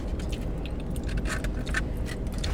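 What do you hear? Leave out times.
Chewing and mouth sounds from eating, with small scattered clicks, over a steady low hum inside a parked car's cabin.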